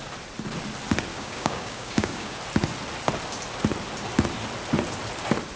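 Steady rain hiss, with a short knock recurring evenly about twice a second through most of it.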